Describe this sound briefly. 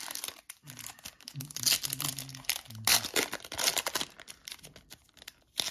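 Foil wrapper of an O-Pee-Chee Platinum hockey card pack being torn open and crinkled by hand, in irregular crackling bursts as the cards are pulled out.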